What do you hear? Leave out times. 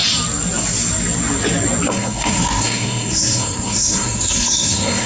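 Tree-canopy ambience: a steady high-pitched insect drone with scattered short bird chirps and a few light clicks.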